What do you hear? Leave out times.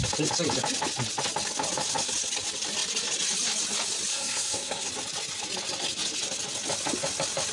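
Wet 600-grit sandpaper rubbed back and forth by hand over a plastic motorcycle headlight lens, in steady rhythmic scratching strokes, sanding off the yellowed outer layer.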